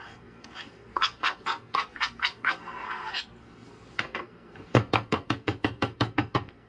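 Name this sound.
food handling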